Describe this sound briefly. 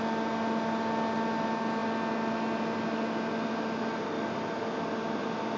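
Sandretto HP 485 injection moulding machine running and cycling, with a steady mechanical hum that holds a few constant tones.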